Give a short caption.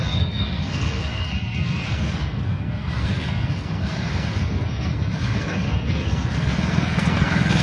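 Covered wagons of a long freight train rolling past at steady speed: a continuous low rumble.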